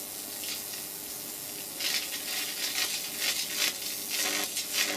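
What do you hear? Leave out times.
High-voltage arc crackling and sizzling through a sprig of Leylandii caught in the grid of a bug zapper powered by microwave oven transformers at about 4,000 volts.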